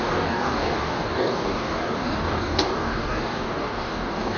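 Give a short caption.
Steady rain falling outside a window, with a few sharp taps of drops.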